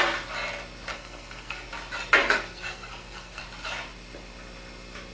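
Metal glassblowing tools clattering and clinking against a steel workbench. There are two louder clatters a little over two seconds apart, followed by a few lighter clinks.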